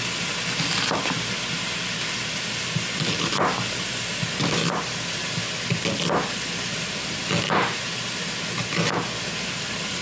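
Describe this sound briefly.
Chef's knife chopping a white onion on a plastic cutting board.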